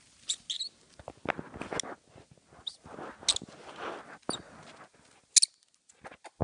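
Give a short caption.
A small pet parrot scrambling about on and under bed covers: irregular rustling of the fabric with sharp clicks and short high squeaks scattered through.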